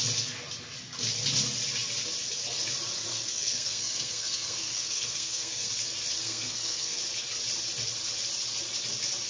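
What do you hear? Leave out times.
Water running from a sink tap, with hands splashing and rinsing a dried face pack off the face.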